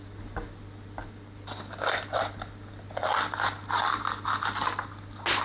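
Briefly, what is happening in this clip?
A 230 mm gyuto chef's knife cuts through a crisp green bell pepper on a wooden board.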